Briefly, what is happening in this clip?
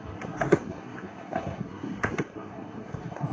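Typing on a computer keyboard: a run of uneven key clicks, some in quick pairs, with short pauses between words.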